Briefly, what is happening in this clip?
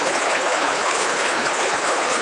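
Small creek water running with a steady rushing sound.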